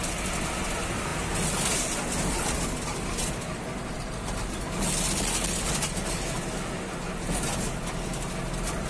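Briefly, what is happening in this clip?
Engine and road noise heard from inside a large vehicle's cab cruising at highway speed.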